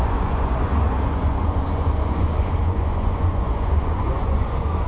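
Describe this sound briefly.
Wind buffeting the microphone: a steady low rumble over general outdoor city noise.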